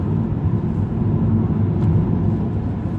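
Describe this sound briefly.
Car driving along a road, heard from inside the cabin: a steady low rumble of engine and road noise.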